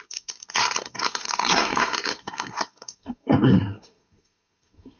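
Foil trading-card pack wrapper being torn open and crinkled by hand, in a longer rustle followed by a shorter one.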